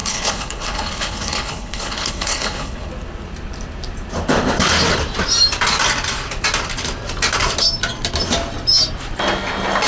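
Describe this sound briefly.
Ice dispenser dropping ice cubes into a plastic cup in three clattering bursts, over a steady machine hum.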